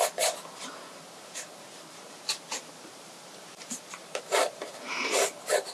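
Pencil drawing faint sketch lines on watercolour sketchbook paper: a series of short strokes at irregular intervals, with a slightly longer, louder stroke a little past the middle.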